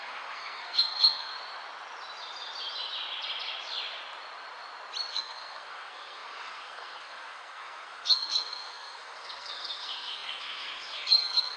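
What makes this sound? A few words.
bird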